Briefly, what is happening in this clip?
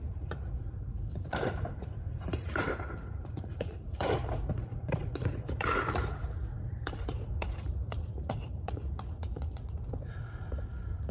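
A pickleball rally.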